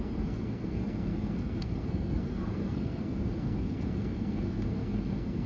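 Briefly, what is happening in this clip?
Steady low drone inside a jet airliner's cabin on approach to landing: engine and airflow noise heard through the fuselage, with a few faint clicks.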